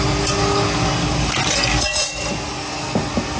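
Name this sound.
hand tools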